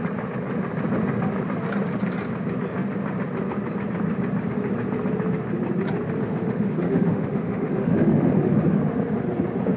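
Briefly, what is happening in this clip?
Truxor amphibious vehicle's engine running steadily as it drives through the water with a load of water soldier on its front rake.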